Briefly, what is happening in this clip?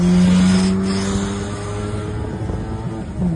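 Car engine heard from inside the cabin while driving, pulling steadily with the revs climbing slowly.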